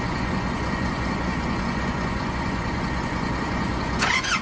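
Yanmar diesel engine in a Doosan forklift idling steadily on its first run after being installed and having its fuel bled. A short burst of higher-pitched sound comes near the end.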